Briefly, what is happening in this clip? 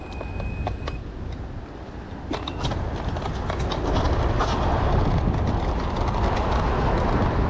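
Kaabo Wolf Warrior electric scooter under way on off-road tyres.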